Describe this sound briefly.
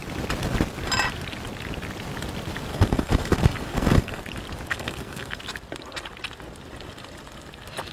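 Hot oil sizzling and crackling hard around eggs frying in green bell pepper rings in a pan over a wood fire.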